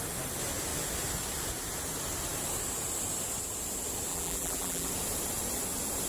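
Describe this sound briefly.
Water rushing steadily over a small irrigation weir, an even wash of sound.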